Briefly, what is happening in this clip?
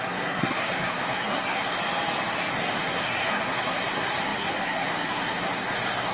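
Steady running noise from the fire engine working its aerial ladder.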